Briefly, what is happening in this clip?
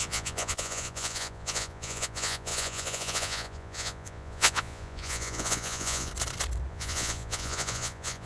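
Lifesystems ferrocerium rod struck again and again with a striker, a series of short rasping scrapes in several quick runs, throwing sparks onto a waxed tinder disc to light it.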